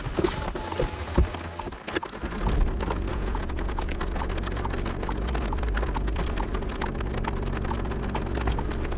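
Scattered raindrops tapping on a car's windshield and roof, heard from inside the car, over a steady low rumble that gets louder about two and a half seconds in.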